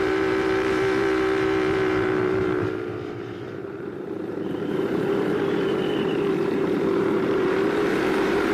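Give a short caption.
Motorcycle engine running at steady riding revs, heard from the rider's own bike, its pitch swaying gently up and down.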